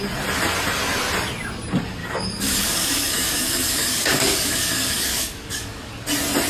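Compressed air hissing in long bursts from a pneumatic tyre-changing machine as its arm and clamp are worked, the longest hiss from about a third of the way in to past the middle, with two sharp metal clunks.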